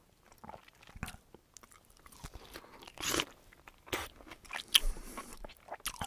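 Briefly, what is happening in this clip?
Close-miked mouth sounds of a person eating by hand: irregular chewing and biting with small crunches and wet clicks.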